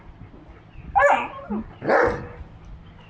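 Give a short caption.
Dogs barking in play, a Vizsla puppy and a Briard: a quick run of about four short barks.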